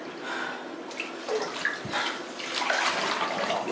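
Water in a bathtub sloshing and splashing as a person slides down under the surface, with small gurgles, busiest and loudest in the last second.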